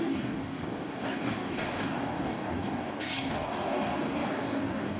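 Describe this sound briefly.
Freight cars of a long mixed freight train rolling past close by: a steady rumble of steel wheels on the rails with clacking as the wheels pass over rail joints.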